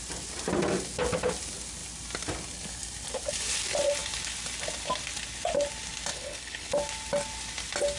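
Banana slices and onions sizzling in hot oil in a cast iron skillet as the slices are tipped in from a stainless steel bowl. A utensil scrapes and taps the bowl, and each tap leaves a short metallic ring; the taps come faster near the end.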